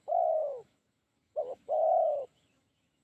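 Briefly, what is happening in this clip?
Spotted dove cooing.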